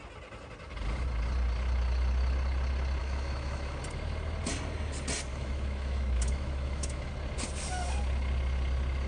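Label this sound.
diesel truck engine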